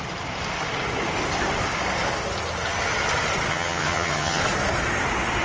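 Steady rushing background noise with a flickering low rumble, even in level throughout.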